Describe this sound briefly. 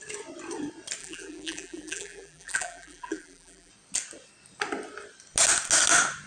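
Close-up eating sounds from a seafood boil: chewing, crunching and wet smacking, with crab shell being cracked between the teeth.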